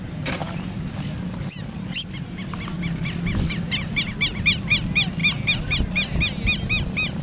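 An animal calling in a fast series of short, high, rising-and-falling notes, about three or four a second, over a steady low rumble. Two sharp clicks about two seconds in.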